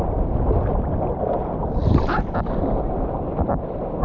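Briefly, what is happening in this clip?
Ocean water sloshing and surf breaking close to a camera at the water's surface, with wind on the microphone.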